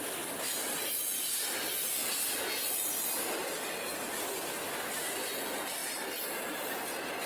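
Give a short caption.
Double-stack intermodal container train rolling past close by: a steady loud noise of steel wheels on the rails and rattling well cars, with scattered clacks as wheels cross rail joints.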